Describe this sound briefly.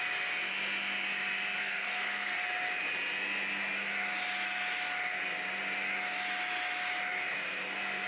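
Shark Apex upright vacuum switched on.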